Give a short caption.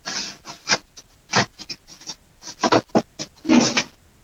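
Rustling and scraping of a folding bathtub's thin, shower-curtain-like fabric being pulled over its frame, in short irregular bursts with a few light knocks.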